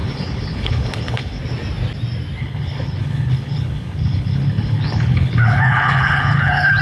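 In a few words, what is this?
rooster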